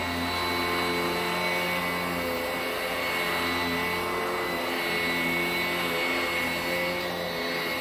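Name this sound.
vacuum cleaner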